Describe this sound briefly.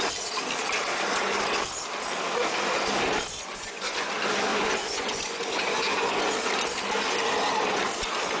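Dry cat food mixing and packing machine running: continuous metallic clatter of its feeders and gates with kibble rattling through, over a steady hum.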